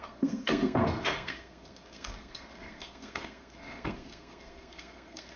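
A plastic yogurt tub being handled and knocked on a kitchen counter. A louder clatter comes about half a second in, then a few single knocks.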